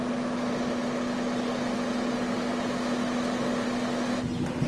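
Steady machine hum: one constant low tone over an even hiss. A brief low rumble rises near the end.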